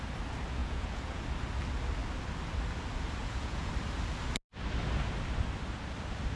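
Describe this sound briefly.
Steady rushing outdoor background noise with no distinct events, heaviest in the low end.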